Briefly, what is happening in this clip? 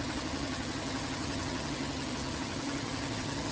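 Diesel engine of a 7.5 kVA single-phase welding generator set running steadily with a rapid, even beat while it powers an arc welder.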